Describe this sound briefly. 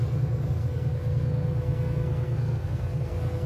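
Motor boat's engine running steadily under way, a low, even drone with a thin steady tone above it.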